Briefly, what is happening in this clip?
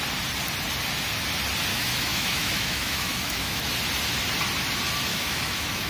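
Strong typhoon wind blowing steadily, buffeting the microphone into a constant low rumble under a hiss.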